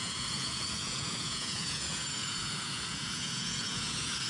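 Small toy quadcopter's electric motors and propellers whining as it flies low, the high whine wavering slowly up and down in pitch as it manoeuvres.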